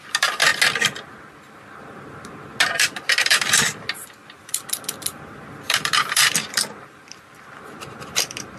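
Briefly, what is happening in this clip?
Plastic pieces of a Hello Kitty toy nurse playset being handled: irregular sharp clicks and short clattering clusters as the hard plastic parts are picked up, knocked together and put down, with brief quiet gaps between.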